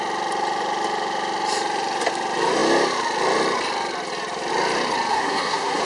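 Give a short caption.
Small motorbike engine running under way with road and wind noise.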